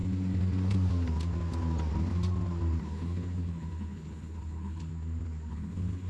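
Toro 60-volt battery-powered 21-inch self-propelled mower running as it cuts grass: a steady low hum whose pitch wavers slightly with the load, rising as the motor revs up in thicker grass.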